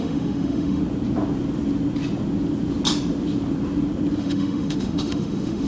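Steady, low fan hum in the room, with a few light clicks and knocks as a plastic drafting triangle is shifted and set down on paper. The sharpest click comes about two and a half seconds in, followed by a short run of quick ticks near the end.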